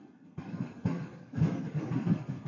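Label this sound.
rumble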